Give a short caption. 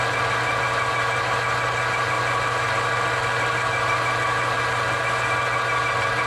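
Manual lathe running at a steady speed, with a constant low hum and a steady higher whine from the spindle drive, while a high-speed steel tool bit turns the spinning workpiece.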